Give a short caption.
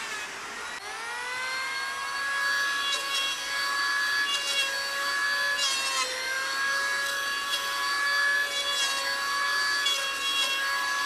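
Electric hand planer running and shaving a timber beam.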